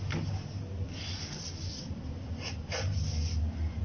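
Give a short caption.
Graphite pencil drawing on paper.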